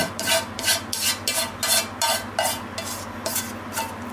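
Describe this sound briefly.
A utensil scraping and tapping against a frying pan as a stir-fry of sausage, onion and egg is pushed out into a ceramic bowl.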